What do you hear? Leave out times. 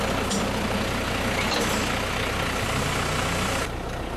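John Deere compact tractor engine running steadily, powering a three-point PTO skidding winch that drags a chained log in, with scattered sharp clicks and clinks from the chain.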